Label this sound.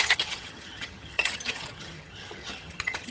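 air blower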